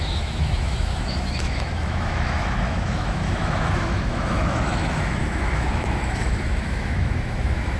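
Road traffic: car engines and tyre noise from cars driving through an intersection, swelling as one car passes close about three and a half seconds in.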